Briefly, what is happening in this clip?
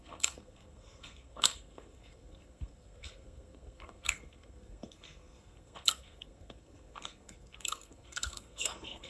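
Close-miked eating: chewing with crunchy bites of fried puri and many small wet mouth clicks, steady through the whole stretch.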